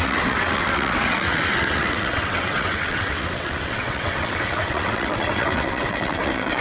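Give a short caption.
Freight train's tank cars rolling past at steady speed.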